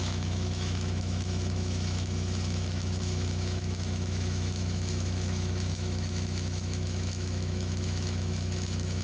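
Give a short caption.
Shielded metal arc (stick) welding with a 1/8-inch 7018 electrode on rusty steel.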